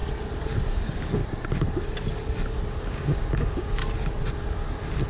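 Wind buffeting a chest-mounted GoPro's microphone high on a 100 ft aerial ladder, over a steady hum. Scattered light knocks and clicks come from boots and hands on the metal ladder during the climb.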